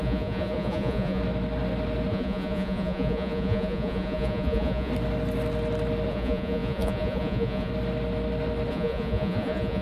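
Cabin noise of an Embraer 175 taxiing, heard from a seat by the wing: its GE CF34-8E turbofans at idle give a constant rumble and hiss with a steady two-note hum over it.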